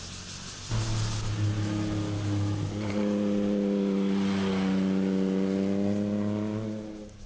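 A motorcycle engine running hard at a nearly steady pitch as the bike leans through a bend and passes close by. It starts abruptly about half a second in, dips slightly in pitch as it goes past, and fades near the end.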